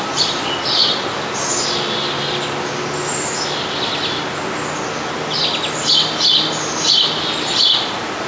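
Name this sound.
bird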